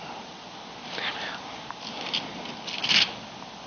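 Paper rustling faintly as notes are handled at a lectern: a few short, soft rustles about a second apart.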